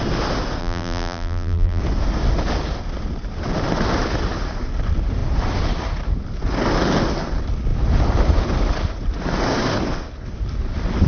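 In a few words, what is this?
skiing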